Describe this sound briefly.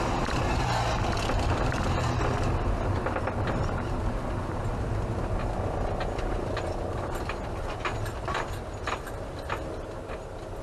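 Camper van driving, heard from inside the cab: a steady low engine and road rumble.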